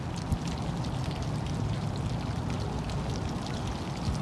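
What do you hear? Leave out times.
Light rain falling, many small drops ticking irregularly, over a low steady rumble.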